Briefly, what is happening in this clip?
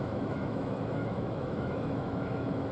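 Steady airport apron noise around a parked Boeing 777 during ground servicing: a constant roar of aircraft and ground-support equipment.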